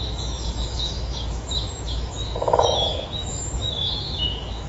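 Songbirds singing in woodland: high chirps and quick falling notes, then a short trill. Near the middle comes a brief buzzing rattle, the loudest sound here.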